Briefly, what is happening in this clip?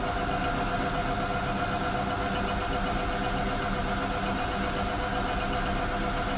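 Old English pillar drill running at high speed during centre drilling: a steady machine whine made of several held tones.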